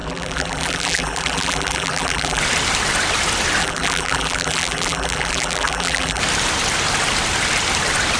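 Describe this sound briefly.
Fast mountain river rushing over rapids: a steady white-water rush.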